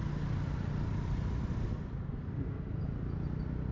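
Motorcycle ride through city traffic: the engine runs steadily under a rush of wind and road noise, and the high hiss eases off about halfway through.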